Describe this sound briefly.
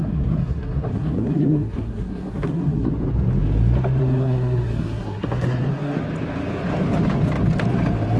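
A 1997 Geo Metro's 1.0-litre three-cylinder engine running under way, heard from inside the cabin over tyre and rain noise. Its note rises and steps down a few times as the car picks up speed. The engine is running much smoother since its fuel injector was replaced.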